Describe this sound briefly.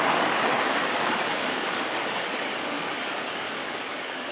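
OO gauge model trains headed by Britannia-class locomotives running on the track.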